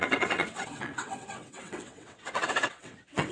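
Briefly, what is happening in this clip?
Bursts of rapid scraping and rubbing from a brick hammer working a red brick into place in an arch, in three stretches with short pauses between.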